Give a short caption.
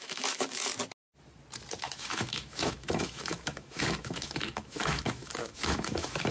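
Hands squeezing and kneading slime.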